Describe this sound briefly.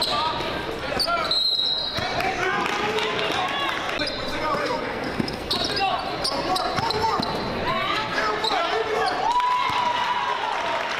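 Voices of spectators and players shouting and talking over one another in a reverberant school gym during a basketball game, with a basketball bouncing on the hardwood court.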